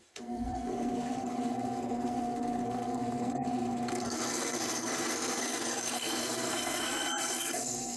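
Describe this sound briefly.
A bandsaw starts up and runs steadily.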